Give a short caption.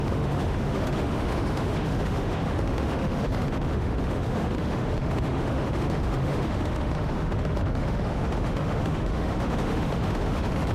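Supercharged MEV Exocet's Mazda MX-5 four-cylinder engine running hard at track speed, heard from the open cockpit and mixed with heavy wind buffeting on the microphone. The sound is loud and steady.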